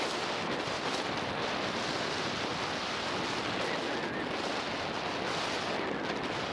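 Steady rush of wind buffeting a Garmin VIRB 360 action camera's microphone as a mountain bike descends an enduro stage at race speed, mixed with the rolling noise of the bike on the trail.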